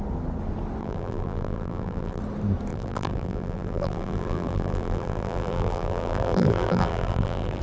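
A man coughs twice in quick succession, about six and a half seconds in. Before that come a few faint clicks of eating.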